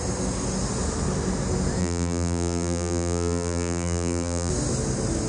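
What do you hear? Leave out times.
Steady low rumble of background engine noise.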